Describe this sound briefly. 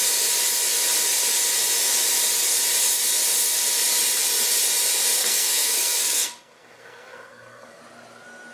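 Oxy-acetylene torch flame hissing steadily.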